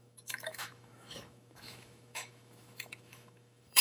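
A jeweler's screwdriver tip picking and scraping at the steel spring clip that holds an FN FNC's handguards, giving faint scattered metallic clicks, then a sharper snap right at the end as the clip pops loose.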